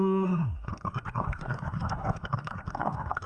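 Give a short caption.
Underwater metal detector sounding its target signal over lead fishing weights.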